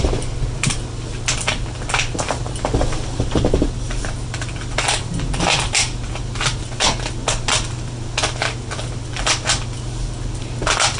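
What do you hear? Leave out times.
3x3 Rubik's cube being turned by hand in a speed solve.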